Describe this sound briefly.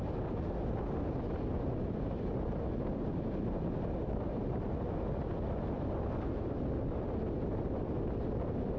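Wind rushing over the microphone held outside a moving passenger train, over the steady rumble of the coach running on the track.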